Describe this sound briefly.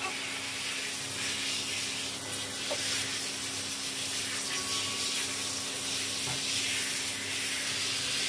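Handheld shower sprayer running steadily, water hissing as it sprays onto a small dog during a bath.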